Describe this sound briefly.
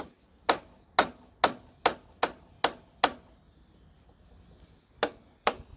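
Hand tools working on the oil pump mounting bolts of a SNECMA 12T aero engine.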